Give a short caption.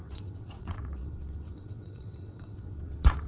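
Small screwdriver scraping and clicking against a spiral lock as it is worked around into the wrist-pin groove of an aluminium piston: scattered sharp metallic clicks with light scratching between them.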